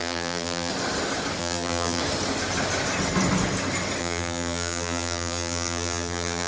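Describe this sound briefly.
Tata Prima dump truck's diesel engine running steadily as the truck drives across the quarry.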